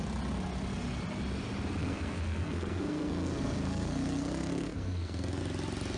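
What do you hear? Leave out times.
Street traffic: motorcycle and car engines running and passing close by, rising and falling.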